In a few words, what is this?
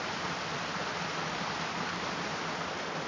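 waterfall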